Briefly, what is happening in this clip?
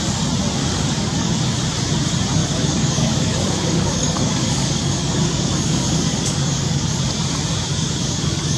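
Steady low rumbling background noise, even throughout with no distinct events.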